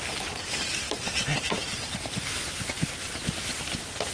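Dry grass rustling as it is pulled apart by hand, with four sharp cracks of dry stems, two of them close together near the end.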